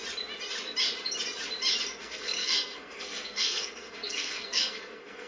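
Small pet finches calling over and over, short nasal calls about twice a second.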